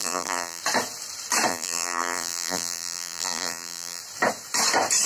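Metal spatula scraping and knocking against a steel kadhai in irregular strokes while stirring chopped onion and garlic frying in oil, with a faint sizzle underneath.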